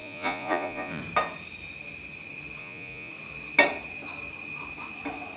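A few light knocks and clinks of a non-stick frying pan against the gas-stove burner as it is tilted to spread the oil, over a steady high-pitched whine.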